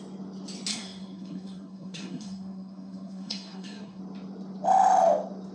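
A single short animal call about five seconds in, a slightly falling tone lasting about half a second, over a steady low hum. A few faint clicks come before it.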